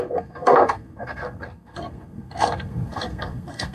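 Hand screwdriver backing a screw out of a plastic trim cover: a run of irregular sharp clicks and small scrapes, the loudest about a second in.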